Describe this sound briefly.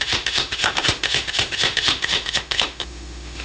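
A tarot deck being shuffled by hand.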